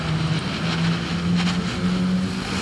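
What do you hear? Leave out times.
Fiat Seicento rally car's engine running hard through a corner.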